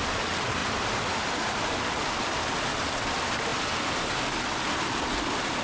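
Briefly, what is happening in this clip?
Steady rush of a small waterfall cascading over boulders into a rocky stream.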